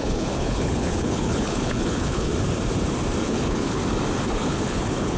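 River water rushing over granite boulders and small rapids: a steady, even rush.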